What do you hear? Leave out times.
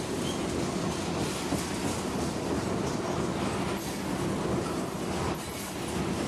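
Freight train of covered hopper cars rolling past close by, a steady rumble of the cars and wheels on the rails.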